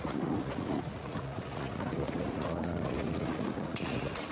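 Steady rumbling noise with no clear pitch, with a brief hiss about four seconds in.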